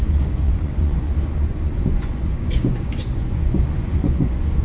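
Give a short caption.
Inside a moving passenger train: a steady low rumble from the running gear, with occasional light clicks and rattles.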